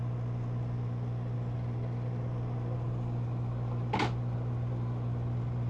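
Quick hot air rework station blowing on low airflow, a steady hum. It is heating a satellite receiver's main chip to reflow its solder. A single sharp click about four seconds in.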